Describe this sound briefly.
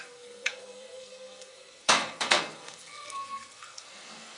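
Small dough pieces being tipped off a ceramic plate into hot olive oil in a deep fryer's wire basket: sharp clinks of the plate on the metal basket.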